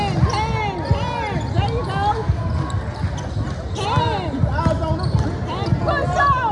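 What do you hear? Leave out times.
A basketball being dribbled on a hardwood gym floor while sneakers squeak sharply and repeatedly, with voices echoing through the large hall.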